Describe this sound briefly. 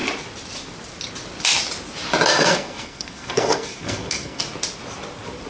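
Crispbread and its cardboard box being handled at a table.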